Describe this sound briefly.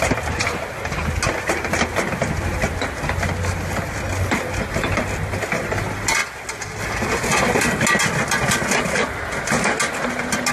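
Battery-powered power barrow (electric mini dumper) at work.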